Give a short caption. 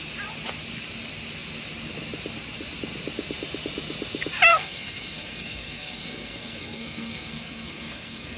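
Stray cat purring steadily as it is stroked.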